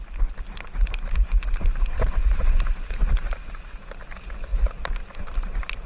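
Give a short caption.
Wind buffeting the microphone of a mountain bike's action camera during a fast descent on a rough dirt trail, as a gusting low rumble. Frequent sharp rattles and clicks from the Rockrider 9.1 mountain bike and its tyres jolting over the rough ground.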